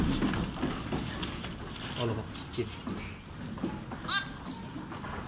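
A goat giving one short, high-pitched bleat about four seconds in, over faint rustling and shuffling noises.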